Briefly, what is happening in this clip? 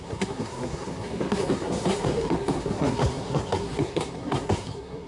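1938 tube stock electric train passing close by on jointed track.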